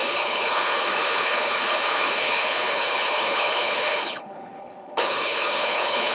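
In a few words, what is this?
blender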